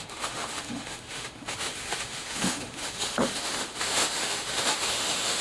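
Clear plastic bag crinkling as it is pulled and peeled off a subwoofer, a steady irregular crackle with a few soft knocks as the subwoofer shifts on the table.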